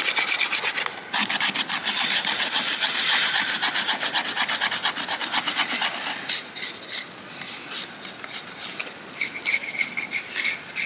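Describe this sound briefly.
A stone flake scraping the bark off a green wooden stick in rapid rasping strokes, with a few short pauses.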